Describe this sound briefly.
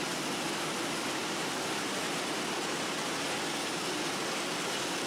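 Freight train hauled by a Siemens Class 189 electric locomotive, with a long string of open coal wagons, approaching and passing.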